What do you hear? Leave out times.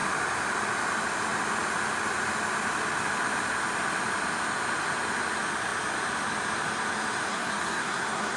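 CNC milling machine's spindle running steadily, a loud even whir, as its small cutter traces a curved outline through a sheet of wood veneer.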